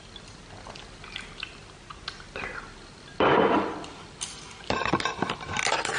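A drinking glass set down hard on a table about halfway through, a single loud clink-knock that rings off briefly, after a few faint clinks while sipping. Then rustling and knocking of the phone being picked up and handled.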